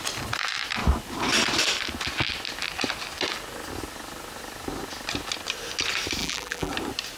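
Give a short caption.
Plastic LEGO pieces being handled and pressed together: scattered short light clicks and rattles.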